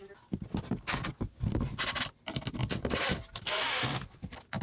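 Ryobi cordless drill driving screws into a plywood shelf in short bursts, with knocks and handling noise in between.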